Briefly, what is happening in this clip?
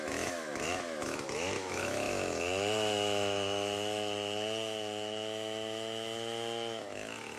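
Two-stroke chainsaw cutting into the trunk of a large tree.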